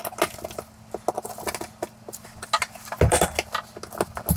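Hand screwdriver driving a mounting screw into a steel 4x4 electrical box on the wall, turned by hand rather than with the impact driver so as not to strip the screw: a run of small clicks and metal scrapes, with a louder cluster of knocks a little after three seconds in and another knock near the end.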